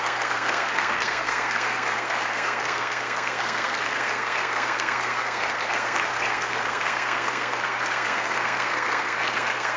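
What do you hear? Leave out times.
Audience applauding steadily.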